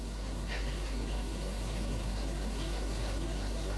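Steady electrical mains hum from a public address system, a low buzz with many evenly spaced overtones coming through the microphone and loudspeakers.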